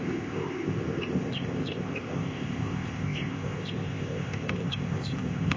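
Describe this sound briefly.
Chickens pecking grain from a metal pan, their beaks striking the pan in scattered sharp clicks, over a steady low rumble. A few short high chirps are heard.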